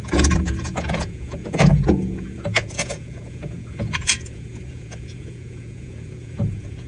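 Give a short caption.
Knocks, taps and clicks of drum hardware being handled during setup.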